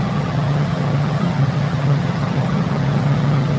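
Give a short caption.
High-velocity floor fans running steadily: a low motor hum with an even rush of moving air.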